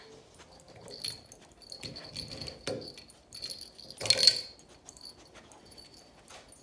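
A dog nosing and licking at a plastic treat-dispensing wheel toy stuck to a glass door, the toy and the treats inside it rattling and clicking in short scattered bursts, the loudest about four seconds in.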